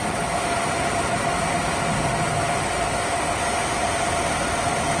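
ComMarker Omni 1 UV galvo laser engraver running while it marks a glass on its rotary attachment: a steady machine hiss and hum with one constant mid-pitched tone, cutting off suddenly about five seconds in.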